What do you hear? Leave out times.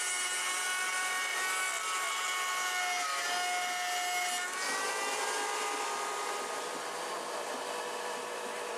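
Electric woodworking power tool running against wood. Its motor whine holds steady.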